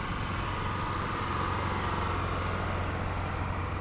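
A steady, unbroken engine-like hum with a constant low drone.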